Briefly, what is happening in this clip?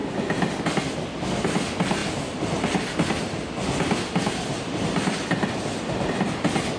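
JR Freight EF210 electric locomotive and its container wagons running through. First there is a steady rumble with a faint pitched whine.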